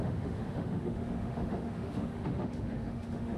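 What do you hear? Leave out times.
Cabin running noise of an E5-series Shinkansen train.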